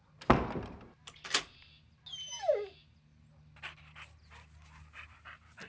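A door shuts with a thud about half a second in, followed by two sharp clicks of its latch. Then a dog gives one short falling whimper, and light ticking steps follow on wooden floorboards.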